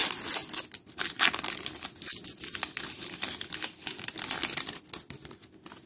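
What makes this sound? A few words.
card pack wrapper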